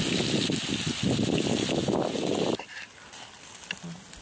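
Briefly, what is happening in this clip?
Vegetables sizzling in a frying pan.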